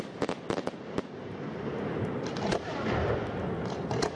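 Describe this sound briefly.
Aerial fireworks bursting in a rapid, unbroken barrage of bangs and crackles.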